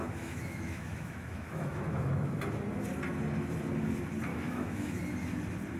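Steady low rumble of heavy machinery with a few sharp metallic clanks, from steel being cut up for scrap.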